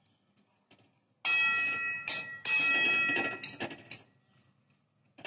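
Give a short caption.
Metal spatula stirring steamed broccoli and potato pieces in a metal kadai, knocking and scraping against the pan. A few short knocks.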